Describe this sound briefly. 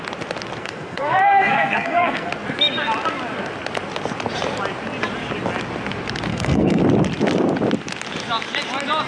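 Players' shouts and calls on an outdoor five-a-side football pitch, several short bursts spread across the stretch. Occasional sharp knocks are heard among them.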